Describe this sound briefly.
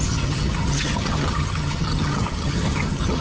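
Mother cat licking her kittens clean while they squirm against a cardboard box: a run of short, irregular licking and scuffing sounds.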